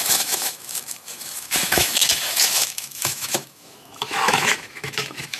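Crinkling and rustling of plastic wrapping and packaging around a clear silicone phone case, in irregular bursts with a short pause about three and a half seconds in. Near the end it turns to cardboard being handled as the box's card insert is opened.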